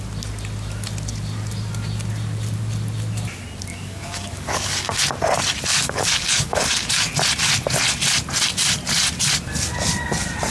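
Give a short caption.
Hand-held grinding stone knocking on a flat stone slab as it crushes turmeric and whole spices.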